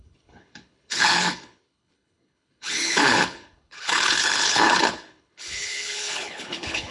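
DeWalt DCF885 18V cordless impact driver driving screws into wood in three short bursts, its motor winding up and down. Near the end it starts running continuously as it is lowered into a bucket of water.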